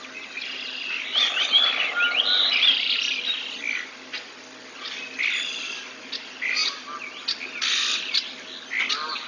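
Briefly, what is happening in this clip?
Spring morning chorus of many songbirds, with chirps and trills overlapping throughout.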